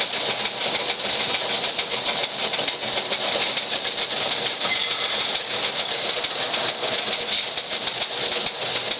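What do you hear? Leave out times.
Motorized 4-foot sheet-metal guillotine shear running, its electric motor and belt-driven flywheel turning with a steady, fast rattle.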